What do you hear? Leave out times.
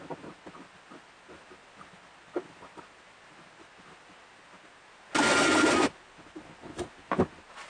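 A drill-driven stone cylinder hone working the bore of a machined aluminium cylinder, lubricated with isopropyl alcohol, to blend the two halves of the bore.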